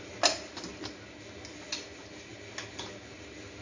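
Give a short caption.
Aluminium pressure cooker lid being fitted and locked shut, a few sharp metal clicks and knocks.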